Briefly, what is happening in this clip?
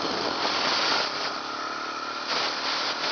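Honda Rancher 420 ATV's single-cylinder engine through an aftermarket HMF exhaust, riding under way.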